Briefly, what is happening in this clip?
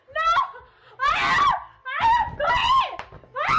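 Two women screaming in a string of about six short, high-pitched shrieks, a disgusted reaction to a foul-tasting jelly bean.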